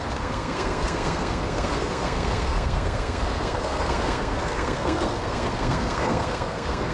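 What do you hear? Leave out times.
Shallow river water rushing steadily over rocks in a riffle, an even wash of flowing water.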